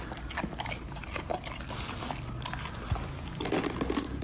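A golden retriever biting and chewing a raw green bell pepper: wet mouth sounds and crisp crunches, with a quick run of crunches near the end.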